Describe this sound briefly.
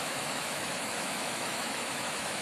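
Water rushing steadily over a small weir waterfall close by, a loud even rush.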